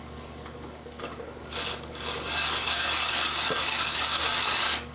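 Slitting saw on a milling machine cutting a slot into a collet blank: a steady, high-pitched cutting noise starts about two seconds in and stops shortly before the end, over the low steady hum of the machine.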